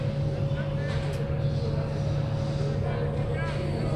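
Indistinct, distant voices of players and onlookers at a rugby match, none clear enough to make out, over a steady low hum.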